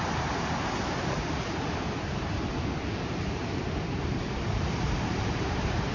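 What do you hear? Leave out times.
Surf breaking and washing up a cobble beach.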